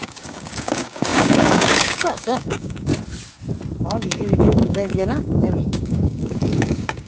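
Hard objects clattering and clinking as a pile of discarded junk is rummaged through by hand, loudest about one and a half seconds in.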